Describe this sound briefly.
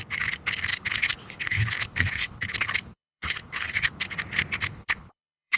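Rapid typing on a computer keyboard: quick runs of keystroke clicks in bursts with a few short pauses, heard through a video call whose audio drops to silence between bursts.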